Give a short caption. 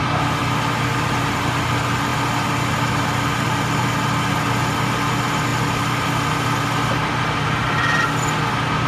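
Metal lathe running steadily while an insert turning tool takes a cut along a shaft, with a constant machine hum under the hiss of the cut.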